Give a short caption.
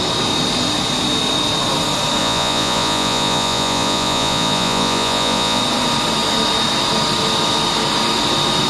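CHETO IXN2000 machining centre running: a steady mechanical hiss and hum with several steady whine tones, and coolant spraying in the work area.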